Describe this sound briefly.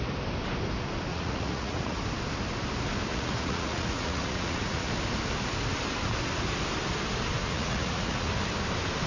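Wind rushing over the camera microphone, loud and steady.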